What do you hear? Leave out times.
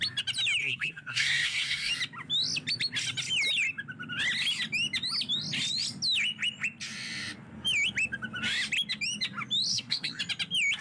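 Greater green leafbird (cucak ijo) and Oriental magpie-robin (kacer) singing back and forth in a dense, unbroken stream of quick whistled phrases and chirps. This is a songbird training recording (masteran), played to stir caged songbirds into singing.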